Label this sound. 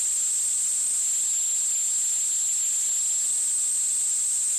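hiss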